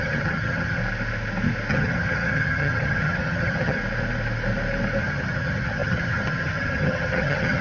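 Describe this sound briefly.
An off-road vehicle's engine running as it drives slowly over a riverbed of loose stones, its note rising and falling. Tyres crunch and knock on the rocks throughout.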